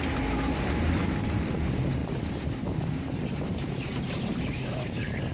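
Log flume boat sliding down the chute and running through the water channel: steady rushing water with a low rumble, and wind buffeting the microphone.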